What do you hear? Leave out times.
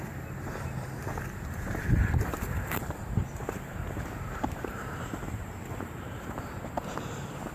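Phone handling noise.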